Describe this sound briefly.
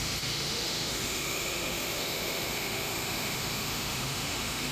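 An engine running steadily, a constant low hum over broad outdoor noise, with no pauses or sudden sounds.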